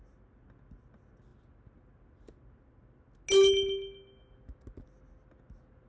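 A single loud, bell-like ding about three seconds in, its ringing fading over about a second; a few faint clicks before and after.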